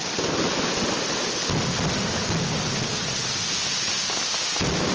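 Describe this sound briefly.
Mascletà firecrackers going off in an unbroken barrage, the bangs so dense they run together into a crackle like heavy rain over deep rumbling booms.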